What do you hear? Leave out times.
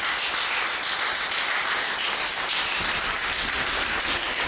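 Fast, steady hand clapping without any pause: one man clapping an unbroken rhythm that stands for working around the clock with no rest.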